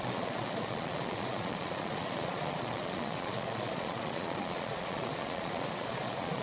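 Steady rushing noise of a river, mixed with wind, with no change in level throughout.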